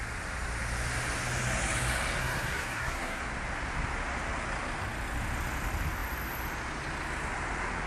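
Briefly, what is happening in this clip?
Street traffic noise.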